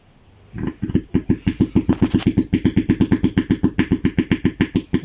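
A young rescued animal snoring contentedly: a fast, even throbbing of about nine pulses a second that starts about half a second in.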